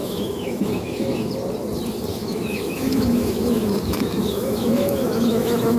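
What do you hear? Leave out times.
Honeybee colony buzzing in an opened hive: a steady hum, with single bees now and then droning close past, their pitch rising and falling.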